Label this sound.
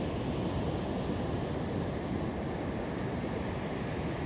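ocean waves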